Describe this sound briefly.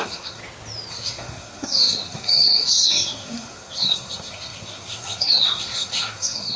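Small birds at a feeder area calling.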